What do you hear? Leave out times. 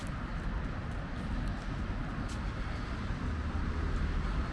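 Road traffic.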